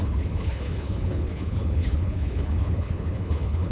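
A steady low rumble of background noise, with faint brief rustles of silk fabric as a folded dress piece is handled and unfolded.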